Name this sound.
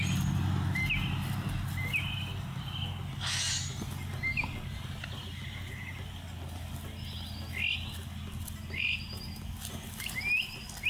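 bird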